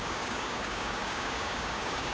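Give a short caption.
Fast-flowing river water rushing steadily, an even noise with no breaks.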